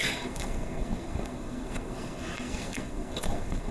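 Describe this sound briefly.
Close-up eating sounds from a man eating a plate of neck bones and cornbread: chewing.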